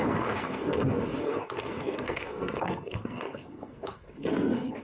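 Close-up mouth sounds of people eating beef intestine soup with rice: chewing and wet smacks, with scattered sharp clicks and the loudest click a little past the middle.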